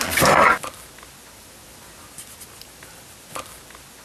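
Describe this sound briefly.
Pencil marking a wall tile through the pre-drilled holes of a shower-enclosure wall channel.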